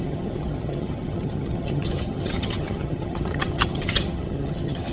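Thin Bible pages being turned by hand: several short papery rustles and flicks as the pages are leafed through, over a faint steady low hum.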